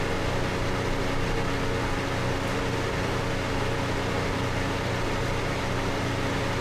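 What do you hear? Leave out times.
Small electric desk fan running steadily: an even rush of air with a faint low hum underneath.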